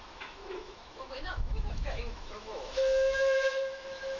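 Narrow-gauge steam locomotive whistle blowing one steady note for about a second and a half, starting about three seconds in, with a hiss of steam at its start. A low rumble comes shortly before it.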